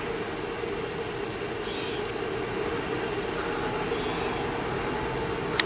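A steady mechanical drone, with a high steady whine joining about two seconds in and lasting about three seconds, and one sharp click near the end.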